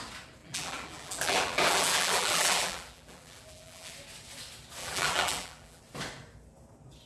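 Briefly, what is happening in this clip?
Plastic and paper bags rustling and crinkling, with light knocks of small items, as trash is gathered off a table into a plastic bag.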